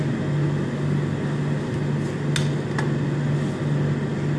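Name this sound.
mechanical hum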